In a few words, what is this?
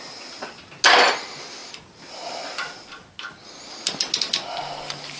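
hammer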